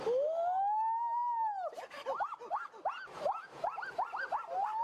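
High-pitched, voice-like wails sliding up and down. A long rising-then-falling wail comes first, then a fast string of short chirpy glides, and a second long wail near the end.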